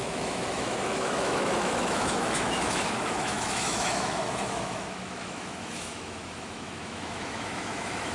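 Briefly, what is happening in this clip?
Heavy diesel tractor-trailers hauling grain passing one after another on a highway: engines running and tyres rumbling.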